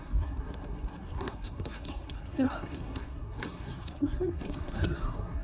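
A few short vocal sounds and faint clicks over a low steady rumble, with a brief arching tone about five seconds in.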